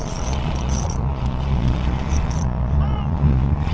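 Wind rumbling on the microphone while a spinning reel is cranked to bring in a hooked fish, with short bursts of reel whir. A faint voice is heard briefly about three seconds in.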